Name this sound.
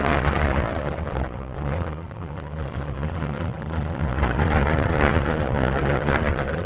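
wind and rain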